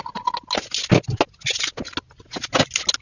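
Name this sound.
ratchet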